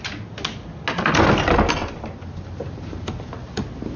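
A door being pushed open hard, a loud thud and rattle about a second in that lasts about a second, followed by a few sharp clicks.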